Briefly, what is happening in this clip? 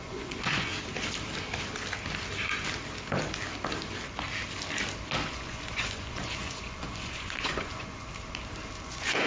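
Soft, sticky bread dough kneaded and folded by a gloved hand on a metal tray, with small tacky crackles and squishes throughout.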